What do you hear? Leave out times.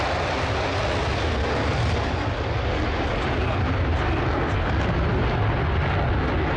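Jet noise from a Sukhoi Su-57 twin-engine fighter in flight: a loud, steady rushing roar that holds for the whole stretch.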